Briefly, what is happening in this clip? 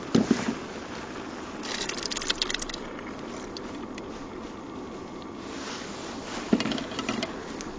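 Venison chili cooking in a steel stockpot on a camp stove: a steady hiss from the pot, with scattered clinks and scrapes of a wooden spoon against the pot and the wet splat of canned tomatoes being poured in.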